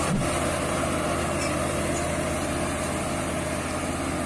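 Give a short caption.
HAMM tandem-drum asphalt roller's diesel engine running steadily as it compacts fresh asphalt, slowly fading as the roller moves away.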